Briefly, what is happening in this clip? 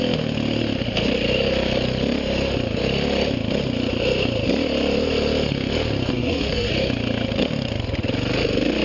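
KTM 530 single-cylinder four-stroke dirt bike engine running under constantly changing throttle, its pitch rising and falling as it is ridden along tight wooded single-track.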